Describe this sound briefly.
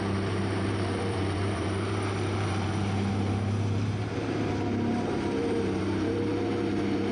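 CAT 345B L II hydraulic excavator's diesel engine running steadily under load while it works through a swing, dig and dump cycle.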